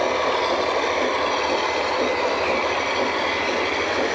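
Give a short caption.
Drilling-rig machinery running: a steady, loud mechanical drone with a thin whine held throughout, typical of the rig's engines and pumps at work.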